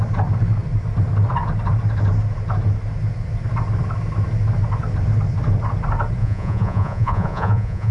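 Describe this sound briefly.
A vehicle driving along a gravel dirt road: a steady low engine drone, with stones crunching and the body rattling over the rough surface.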